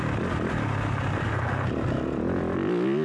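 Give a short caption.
Dirt bike engine revving on and off the throttle while riding a motocross track.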